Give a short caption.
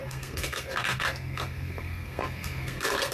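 Paper dragon puppet's paper jaws clacking open and shut, in irregular bursts of sharp clicks, over a faint steady low hum.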